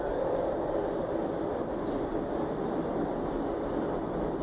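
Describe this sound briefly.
Buenos Aires Subte Line C subway train heard from inside the carriage, running through the tunnel with a loud, steady rumble of wheels on rails.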